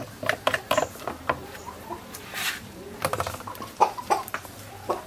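Scattered light clicks and knocks from food being handled: a spoon working in a plastic bowl and a whole fish being laid on a wooden chopping block. A few short clucking calls are mixed in.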